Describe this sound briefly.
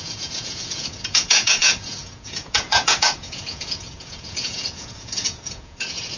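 A Sunon PMD axial fan turned and handled by hand without power, its rotor giving a faint scraping hiss as it turns.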